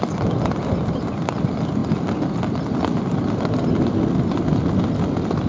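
Thunder rumbling low and continuous, building over the last couple of seconds, with scattered sharp taps of raindrops over it.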